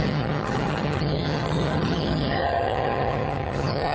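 Basketball game in a gymnasium: a steady mix of crowd noise and voices, with a ball bouncing on the court.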